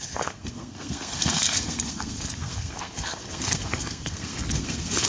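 Dry leaves, twigs and brush rustling and crackling underfoot, with irregular bare footsteps on the ground.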